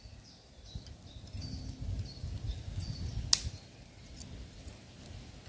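A small bird chirping, short high notes repeated every fraction of a second, over a low rumble that swells in the middle. One sharp snap about three seconds in.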